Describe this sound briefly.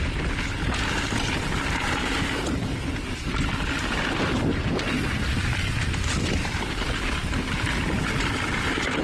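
Wind rushing over a camera microphone as a mountain bike rolls down a dirt singletrack, with tyre noise over gravel and leaf litter and a few sharp knocks as the bike hits bumps.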